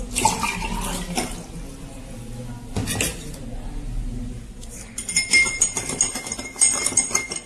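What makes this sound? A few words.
spoon and glass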